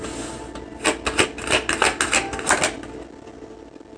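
Tarot cards being shuffled by hand. A faint rustle, then a run of about ten quick, sharp card snaps over two seconds that stops about three seconds in.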